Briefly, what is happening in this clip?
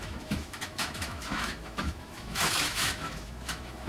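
Wooden bed slats clacking and knocking as the joined roll of slats is spread out and pressed flat onto a metal platform bed frame.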